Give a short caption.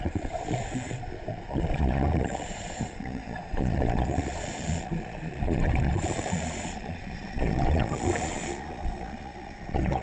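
Scuba diver breathing underwater through a regulator.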